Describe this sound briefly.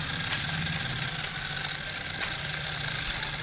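Small electric motor of a homemade toy tractor running steadily with a whirr, with scattered faint ticks.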